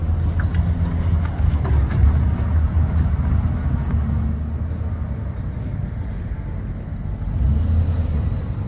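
Chevrolet Silverado 4x4 pickup's engine running as the truck drives slowly, towing a loaded flatbed trailer. A steady low rumble that swells early on, eases in the middle and rises again near the end as the truck comes closer.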